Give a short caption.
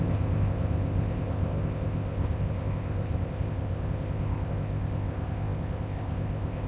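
Steady low mechanical hum with a thin constant whine over it, from a machine such as a fan or motor running without change.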